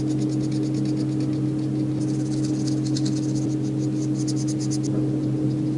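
Thin paintbrush stroking and dabbing paint onto paper: faint, quick scratchy strokes in two spells, the second from about two seconds in to about five, over a steady low hum.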